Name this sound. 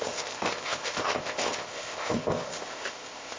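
plastic duct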